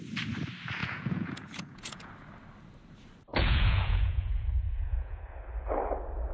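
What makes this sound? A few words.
rifle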